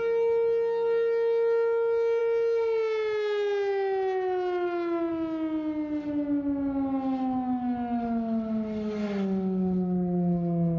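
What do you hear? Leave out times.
Federal Signal Thunderbolt 1000 outdoor warning siren sounding its steady alert tone, loud, its level dipping and swelling as the rotating horn sweeps round.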